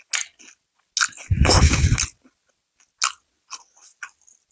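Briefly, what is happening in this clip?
Close-miked chewing of crispy fried chicken: irregular crackling crunches of the coating, with a few louder, heavier crunches along the way.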